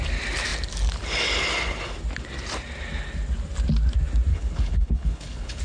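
Wind rumbling on the microphone, with a short breathy hiss about one and a half seconds in and a few faint knocks later on. No trimmer engine is running.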